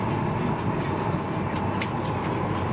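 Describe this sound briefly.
Steady air and ventilation noise inside a Boeing 737-900ER cabin parked at the gate.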